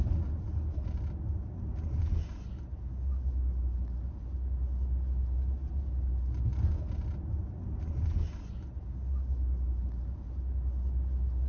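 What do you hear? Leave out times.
Inside a car's cabin while driving on wet roads: a steady low rumble from the moving car, with a hiss of noise above it that swells briefly a few times.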